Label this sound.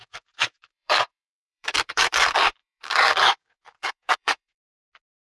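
food preparation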